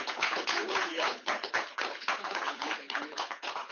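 Audience applauding: many people clapping at once in a dense run of claps, with a few voices mixed in underneath.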